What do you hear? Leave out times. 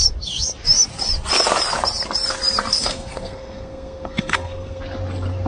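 Peafowl chick peeping from inside its cracked, partly peeled egg, showing it is still alive. First two high peeps.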